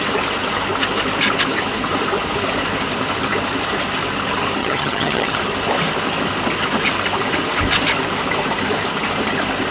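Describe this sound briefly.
Aquarium water trickling steadily.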